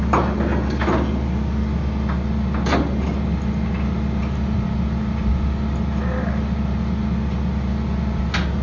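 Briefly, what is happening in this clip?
Excavator's diesel engine idling steadily, with a handful of sharp metal clanks as a bolt and spud wrench are worked on the steel bunker and tube flange.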